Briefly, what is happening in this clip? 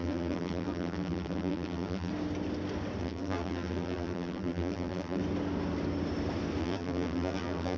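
Liebherr 954 long-front demolition excavator's six-cylinder diesel and hydraulics running steadily with a constant hum. Repeated crunching and clattering comes from concrete breaking and debris falling as the wall is torn down.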